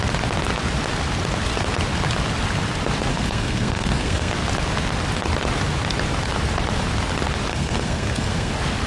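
Rain falling steadily as a faint hiss, with scattered drops tapping sharply close by at irregular moments; the taps thin out near the end.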